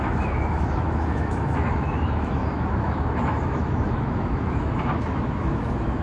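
Outdoor ambience: a steady low background noise with a few short bird chirps and calls scattered through it.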